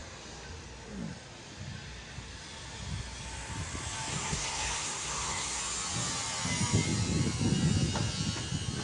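Outdoor street ambience with traffic noise that swells to its loudest a little after halfway, then low rumbling in the last few seconds.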